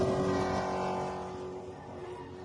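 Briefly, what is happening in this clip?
LS1 V8 in a VP Commodore held at high revs through a burnout, with the rear tyres spinning and screeching on the road.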